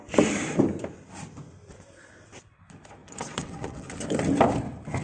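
Irregular knocks, clacks and scraping of hard plastic against the washing machine tub as the buffer is worked onto the pulsator shaft hub. There are two louder clusters, one just after the start and one about four and a half seconds in.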